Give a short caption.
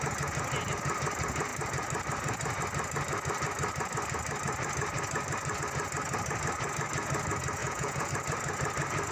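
Fishing boat's engine idling steadily with a fast, even pulse.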